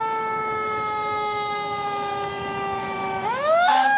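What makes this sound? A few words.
siren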